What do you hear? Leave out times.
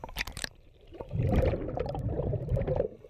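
Scuba diver breathing through a regulator underwater.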